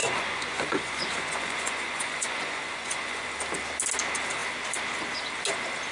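Light, irregular clicks and scratches of a multimeter probe tip and gloved fingers working against the metal pins of a glow plug relay's connector, with the sharpest clicks about four and five and a half seconds in.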